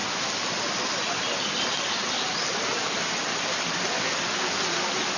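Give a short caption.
Steady rushing of a stream, an even hiss of running water with no distinct events.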